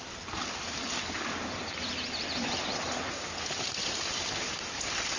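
Downhill mountain bike on a dirt trail: tyre noise over a steady outdoor hiss, with a few sharp clattering knocks that grow more frequent in the second half as the bike comes close.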